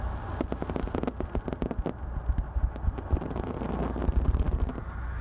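Fireworks going off in quick succession in a starmine volley: a rapid run of sharp bangs and crackles, densest in the first half, over a continuous low rumble.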